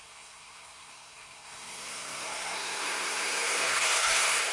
Futuristic Drill Machine
Slightly designed sound recorded using a drill. Perfect for robot sounds, machines, sci-fi and servo motors.
robotic, whir